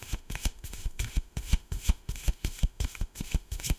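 A deck of tarot cards being shuffled by hand: a continuous run of quick card flicks and slaps, several a second.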